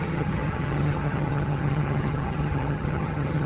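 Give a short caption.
Steady road and engine noise of a car being driven, heard from inside the cabin.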